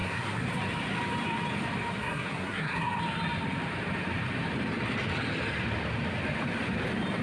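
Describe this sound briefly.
City street ambience.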